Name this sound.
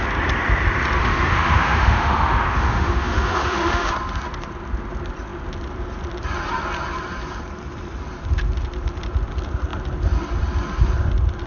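bicycle ride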